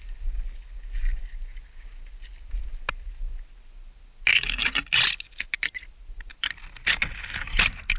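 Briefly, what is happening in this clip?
Bare branches brushing and scraping against a jacket and a head-mounted camera while someone pushes through dense snowy brush on foot, with footsteps in snow and twigs clicking.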